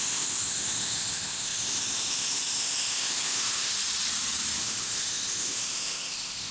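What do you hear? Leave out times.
Gravity-feed compressed-air paint spray gun spraying a coat of paint.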